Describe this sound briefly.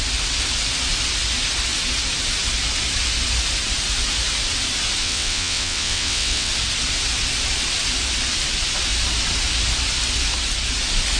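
Steady hiss over a low rumble, even and unbroken throughout.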